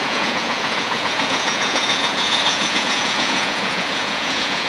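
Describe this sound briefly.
Diesel freight locomotives and their train rolling past close by, engines running and wheels clacking over rail joints.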